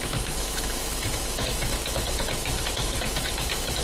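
Typing on a computer keyboard: a run of faint, irregularly spaced keystroke clicks, several a second.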